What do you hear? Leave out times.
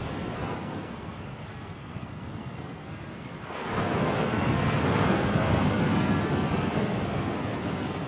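Ocean surf: a steady rush of noise.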